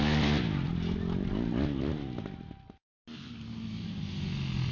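ATV engine at full throttle, then backing off and revving up and down as it fades away. After a short dropout about three seconds in, an ATV engine is heard running more quietly.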